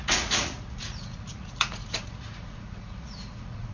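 Stiff welded-wire mesh being handled against a wooden cage frame: a loud rattling scrape early on, then a sharp click and a softer one a moment later, over a low steady hum.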